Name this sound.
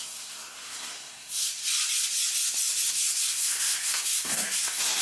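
scrubbing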